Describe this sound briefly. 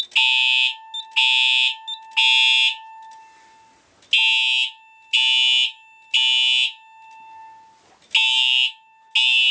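Simplex fire-alarm horn and chime sounding the temporal-3 evacuation pattern.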